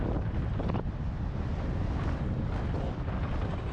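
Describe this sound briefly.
Strong wind buffeting a helmet camera's microphone as a mountain bike rolls down a dry, gravelly dirt trail, with frequent knocks and rattles from the tyres and bike over the rough ground.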